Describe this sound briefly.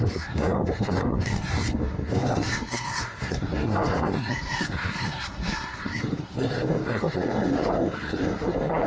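A large flock of snow geese calling, many short honks overlapping without a break, each rising and falling in pitch, with a low rumble underneath.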